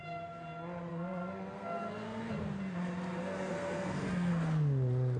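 Renault Clio rally car driving past at speed: the engine revs up and down through gear changes, with a rush of tyre and road noise as it passes closest. The engine note then drops and climbs again near the end as it pulls away.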